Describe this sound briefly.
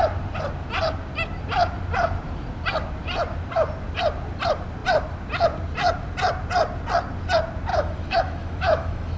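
A Malinois-type police-training dog barking steadily at a decoy in a bite suit.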